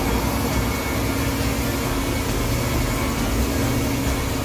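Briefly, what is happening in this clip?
Electric rotary car polisher running steadily as its foam pad buffs car paint: a constant motor hum.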